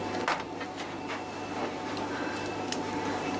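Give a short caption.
Knife cutting a pizza on a metal baking tray.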